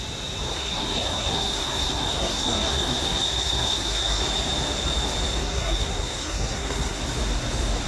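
Bangkok BTS Skytrain electric train running in along the platform and slowing: a rumble of steel wheels on rail growing louder about half a second in, with a high, steady whine over it.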